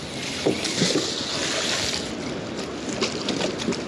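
Wind buffeting the microphone over choppy water lapping against a small boat, with a couple of light knocks right at the start.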